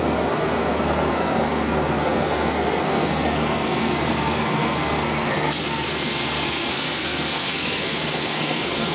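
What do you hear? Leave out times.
Cabin noise of a Beechcraft Duchess light twin in flight: its two propeller engines running steadily under a loud rush of air, the low drone pulsing in a slow, regular beat.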